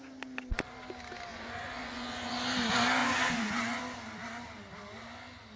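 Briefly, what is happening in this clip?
A motor vehicle doing a burnout: the engine is held at steady high revs while the spinning tyre squeals.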